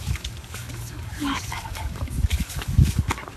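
Wind buffeting the microphone: an uneven low rumble with gusts and knocks, with a couple of brief, faint voice sounds in the middle.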